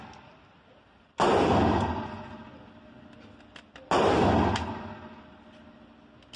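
Pistol gunshots at an indoor range: two loud sharp reports about three seconds apart, each with a long echoing decay, and a third right at the end. A short sharp click from the pistol being handled comes shortly before the last shot.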